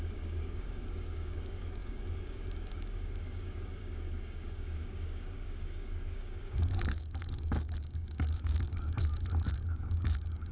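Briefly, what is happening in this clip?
Piper PA-28 Archer II's four-cylinder Lycoming engine and propeller droning steadily inside the cabin through the approach.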